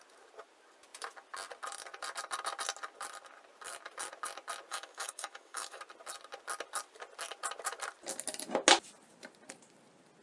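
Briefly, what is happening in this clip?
A sharp knock as a block of wood is set down on the bench.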